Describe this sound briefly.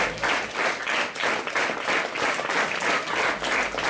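Audience applauding.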